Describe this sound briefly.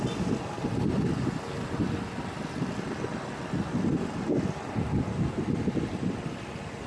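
Wind buffeting the microphone in irregular low gusts.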